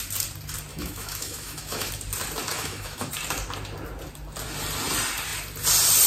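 Mylar foil balloon crinkling softly as it is handled, then, about five and a half seconds in, a steady hiss of air being blown into it through a straw in its valve.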